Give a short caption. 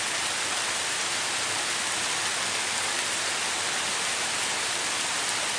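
Heavy rain falling steadily, an even hiss with no break and no thunder.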